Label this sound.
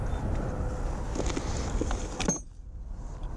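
rummaging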